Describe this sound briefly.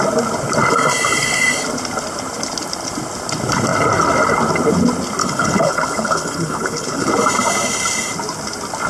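Scuba regulator breathing underwater: a short hissing inhale.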